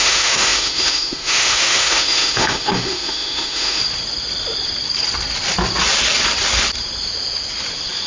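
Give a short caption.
Thin plastic bag crinkling and rustling as it is handled, in several bursts.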